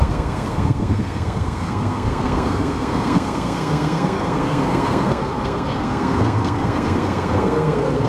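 Jet ski engines running on the water, their note rising and falling as the machines circle.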